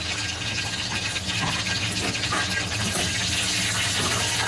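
Tonkatsu deep-frying in hot oil at about 170 °C, giving a steady sizzle and bubbling. A couple of sharp clicks come a little past one and a half and two and a half seconds in, as the cutlet is taken up with chopsticks and lifted out of the oil.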